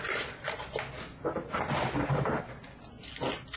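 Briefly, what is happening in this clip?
Hockey card packs being torn open and the cards handled: irregular crinkling and rustling of foil wrappers, with sharp little snaps and slides of cards.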